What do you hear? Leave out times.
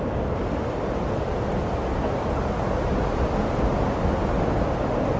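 Steady rushing noise of surf and wind, unbroken and with no distinct events.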